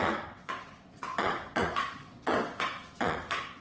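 A table tennis rally: a ping-pong ball tapping back and forth off rubber paddles and bouncing on a wooden dining table, a sharp tap roughly every half second.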